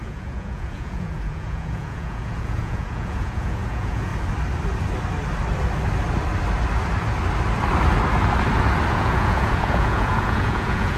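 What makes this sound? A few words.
road noise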